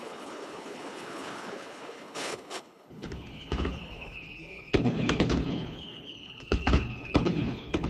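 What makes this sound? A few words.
fireworks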